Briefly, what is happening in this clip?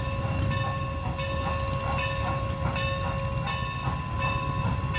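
Steam locomotive's bell ringing steadily in an even rhythm of strokes, over the low rumble and hiss of the engine.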